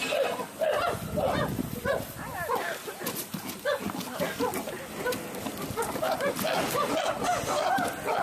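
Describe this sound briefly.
Chimpanzees calling.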